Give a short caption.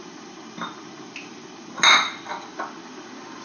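Kitchenware being handled on a counter: a few short knocks and clinks.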